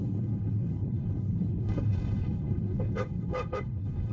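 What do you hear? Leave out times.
Car driving on the road, heard from inside the cabin as a steady low rumble of engine and tyres.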